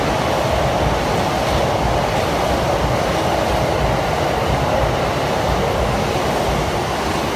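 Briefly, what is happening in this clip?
Electric passenger train passing through a station at speed.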